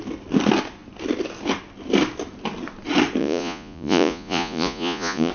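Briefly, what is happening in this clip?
Crunchy chewing of baked 100% cheddar cheese crisps.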